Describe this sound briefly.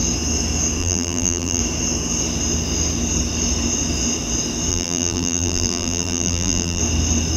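Night insects trilling steadily in several overlapping pitches, the highest a fast, even pulsing, over a low, steady rush.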